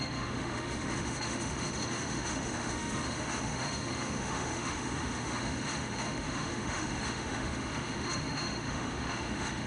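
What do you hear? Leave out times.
Logan metal lathe running under power.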